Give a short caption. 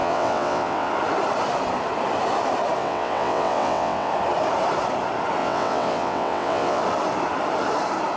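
Freight train hauled by an ET22 electric locomotive passing close at speed.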